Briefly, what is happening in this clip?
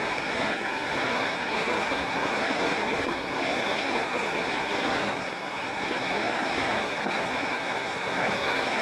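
Steady tyre and wind noise from a car cruising along a paved road, heard from inside the car.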